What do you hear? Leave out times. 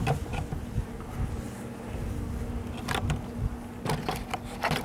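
Honey bees flying around an opened hive: a steady buzzing hum.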